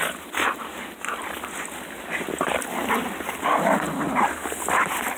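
Dogs making short, irregular vocal sounds while wrestling in play, with scuffles and knocks mixed in.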